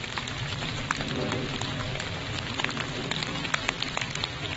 Netzow, Templin, Deutschland - walking in the forest, raining
walking through a forest near village Netzow, it's cold and raining
(Sony PCM D50, OKM2)